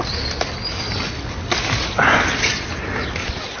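Broad bean tops being snapped off by hand among rustling leaves: a few light sharp clicks. A louder short sound comes about two seconds in.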